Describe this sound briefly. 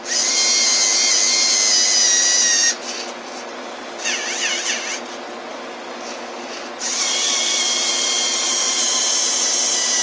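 LEGO Mindstorms motors and gear trains whining as the robot's arm moves CDs.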